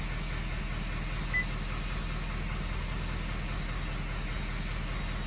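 Duramax L5P 6.6-litre V8 turbo-diesel idling steadily, heard from inside the cab. One short high beep sounds about one and a half seconds in, as the oil-life monitor is reset to 100%.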